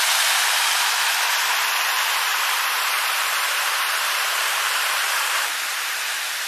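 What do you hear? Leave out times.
Water of a rocky mountain stream running over stone slabs and small cascades: a steady rush of flowing water.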